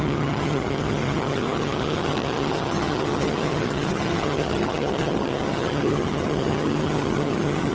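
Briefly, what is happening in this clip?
Sea waves surging and washing over shoreline rocks, a steady rushing wash that swells and eases, with wind buffeting the microphone.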